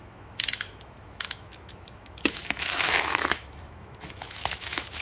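A few sharp clicks of a utility knife's blade slider being pushed out, then the crinkling and rustling of a plastic mailer bag being handled, strongest for about a second midway, with scattered crackles near the end.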